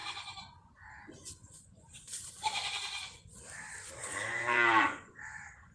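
A young calf bleating: shorter, higher calls early on, then the loudest call, a long wavering bleat, about three and a half to four and a half seconds in.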